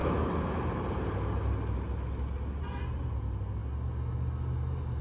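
Fire engine's diesel engine running as the truck pulls away, its low drone slowly fading, with a brief faint horn-like tone about two and a half seconds in.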